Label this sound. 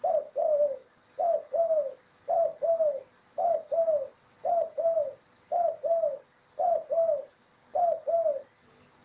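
dove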